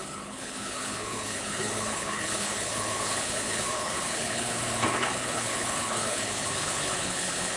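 Diesel engine of a Mitsubishi Fuso dump truck pulling as it crawls round a steep hairpin climb. The drone grows a little louder about a second in, while a short high beep repeats all through it, with one sharp click about halfway.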